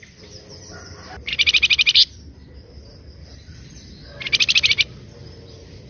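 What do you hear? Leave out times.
Caged flamboyan, a small brown babbler, singing.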